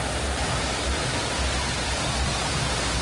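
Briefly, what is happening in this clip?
Steady rush of water falling from the rockwork waterfalls.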